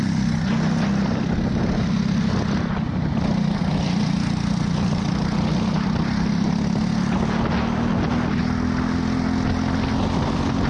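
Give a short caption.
Briggs & Stratton LO206 single-cylinder four-stroke kart engine running hard on track, heard from the kart itself. The engine note holds fairly steady.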